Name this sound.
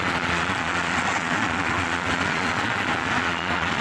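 monorail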